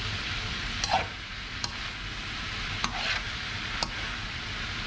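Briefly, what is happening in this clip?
Diced meat and carrots for bopis sizzling in a large metal wok while a metal spatula stirs them, with irregular clicks and short scrapes of the spatula against the pan.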